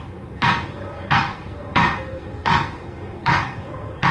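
Small rubber frescobol ball bounced repeatedly on the face of a frescobol paddle held flat: seven sharp taps, steady at about one every 0.7 seconds, each with a short ring.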